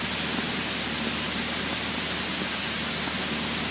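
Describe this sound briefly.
Steady in-flight drone of a Cessna 152's four-cylinder engine and cabin noise, heard as an even hiss with a constant high-pitched whine over it.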